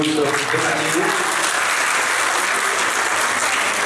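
Audience applauding steadily, with a voice over the clapping for about the first second.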